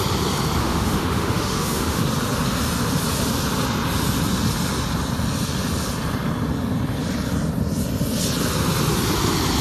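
Homemade air-fed diesel rocket engine firing: a loud, steady rushing noise of compressed air and burning diesel blasting out of the nozzle.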